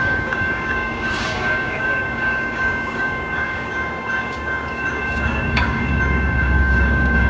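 Railway level-crossing warning bell ringing steadily beside the tracks, with a low rumble growing louder from about five seconds in.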